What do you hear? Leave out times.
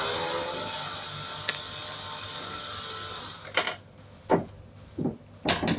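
Electric screwdriver running in three spells, backing screws out of the plastic rear cover of a Sharp CRT television.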